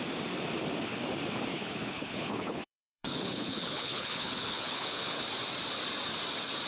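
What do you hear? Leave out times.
Floodwater rushing through the open gates of the Dowleswaram Barrage on the Godavari: a steady roar of churning water.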